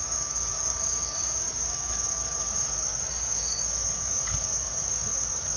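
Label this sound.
crickets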